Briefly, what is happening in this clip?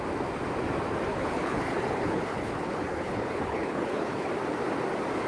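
Atlantic Ocean surf breaking and washing up a sandy beach, a steady rush of waves.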